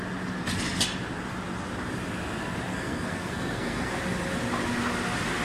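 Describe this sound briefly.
Steady mechanical rumble and hiss of a metro station heard while riding an escalator up: the escalator running, with a low hum under it.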